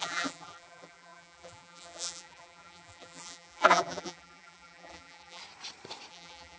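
Kitchen knife slicing porcini mushrooms on a wooden cutting board: a few sharp knocks of the blade on the board, the loudest about three and a half seconds in, with faint scrapes and ticks between.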